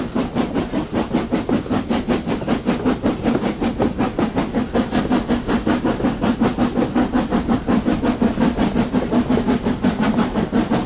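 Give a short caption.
Steam locomotive working.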